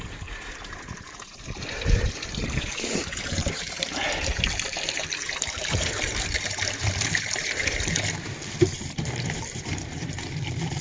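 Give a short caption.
Water running from a hose into plastic water bottles, a steady trickling pour, with a few sharp knocks as the plastic bottles are handled.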